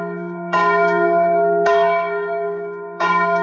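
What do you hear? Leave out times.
Large cast-steel church bell swinging full circle and ringing up close in the belfry.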